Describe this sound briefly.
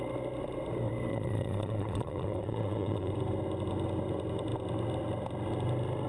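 Adventure motorcycle engine running under way, its pitch rising and falling a little with changes in speed, over steady wind and road noise.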